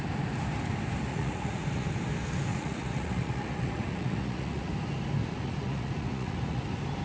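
Steady in-cabin noise of a car driving along a street: a low, even hum of engine and tyres on the road.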